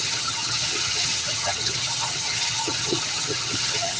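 Steady rush of water running into a pond, with small gurgles and a faint low hum underneath.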